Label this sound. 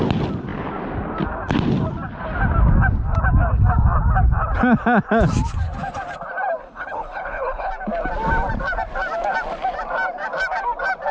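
goose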